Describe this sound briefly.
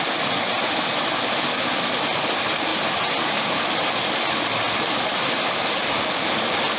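Small waterfall pouring down a rock chute into a pool: a steady rush of splashing water.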